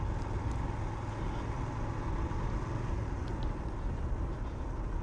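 Yamaha FZ-3 motorcycle riding along a road, its single-cylinder engine running steadily under a heavy rush of wind and road noise.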